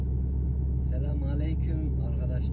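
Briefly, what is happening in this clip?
Lorry's diesel engine droning steadily inside the cab while on the move, with a voice talking now and then over it.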